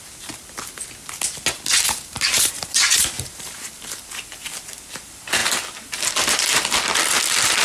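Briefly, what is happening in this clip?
A large plastic cookie cutter being pressed into a sheet of air-dry foam clay and the surrounding clay peeled away by hand. Scattered clicks and taps of the cutter on the cutting mat.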